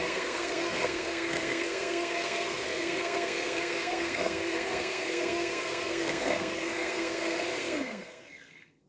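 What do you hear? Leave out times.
Kambrook electric hand mixer switched on and running steadily, its beaters whirring through pancake batter in a stainless steel bowl.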